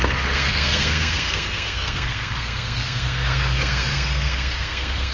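Electric Tamiya M-chassis radio-controlled cars running on an asphalt track, a hissing motor-and-tyre noise that swells twice as cars pass close, about a half and three and a half seconds in. A steady low hum runs underneath.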